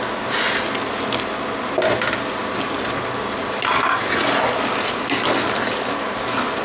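Thick chickpea curry bubbling and sizzling in a pan with a steady low hiss as the glass lid comes off. A couple of sharp knocks follow, then a wooden spatula scraping and stirring through it in the pan, from about three and a half seconds in.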